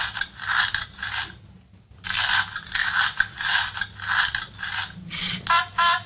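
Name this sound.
robot motor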